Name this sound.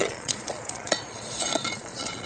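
cookware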